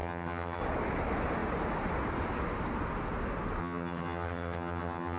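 Busy city street ambience: a steady hum of road traffic with a low rumble.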